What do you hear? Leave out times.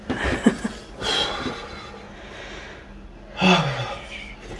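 A man breathing hard through an open mouth against the burn of an extremely hot chilli chip: four heavy breaths out.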